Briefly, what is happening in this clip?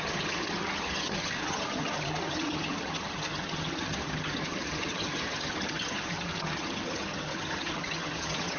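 Chicken pakoda pieces deep-frying in hot oil: a steady sizzle with small crackles.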